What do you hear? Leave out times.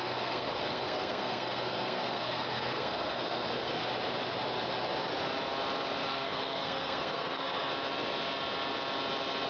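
Bixler 3 RC plane's electric pusher motor and propeller running steadily in flight, heard from the onboard camera under loud, steady wind rush.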